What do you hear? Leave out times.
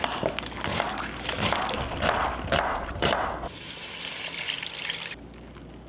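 Kitchen food-prep sounds: a couple of clicks and a drawer being opened.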